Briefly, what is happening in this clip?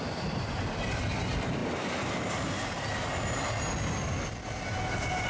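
CSX intermodal freight train's flatcars rolling past, steel wheels squealing against the rails on a curve, the high-pitched squeals coming and going over the rumble of the wheels.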